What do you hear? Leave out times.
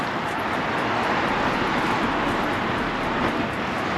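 Steady rush of wind over the microphone and tyre noise from a bike ridden at speed along a paved path.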